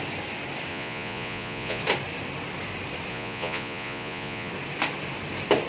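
Steady hiss of falling rain, with a handful of sharp taps and splashes scattered through it.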